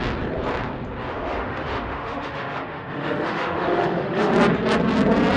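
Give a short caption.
Lockheed Martin F-22 Raptor jet noise from its two Pratt & Whitney F119 afterburning turbofans.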